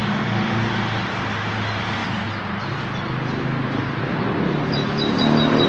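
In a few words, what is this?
vehicle engine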